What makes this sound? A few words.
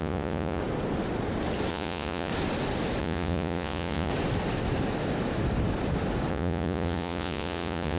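river water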